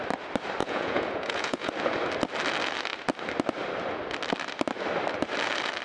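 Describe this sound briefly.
A fireworks display: many sharp bangs of shells and comets being launched and bursting.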